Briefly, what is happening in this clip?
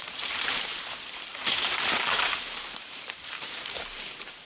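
Dry leaves and undergrowth rustling and crackling as someone moves through them.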